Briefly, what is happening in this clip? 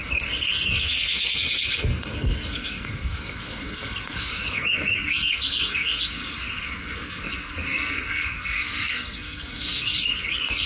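Birds chirping and singing in repeated short phrases, played through a television's speakers from a bird video. A few soft low thumps come in between.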